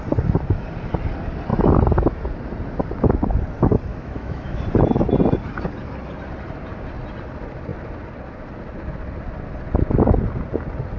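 Road traffic passing on a highway: trucks, buses and motorbikes, a steady rumble. Wind buffets the phone's microphone in loud gusts several times.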